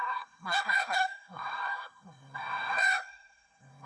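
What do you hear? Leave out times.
S2Calls "Goat" goose call, cocobolo wood top with an acrylic bottom, blown by mouth in a run of goose honks. Longer, steadier notes alternate with short sharp honks that crack up and back down in pitch, some in quick groups of two or three, with short pauses between.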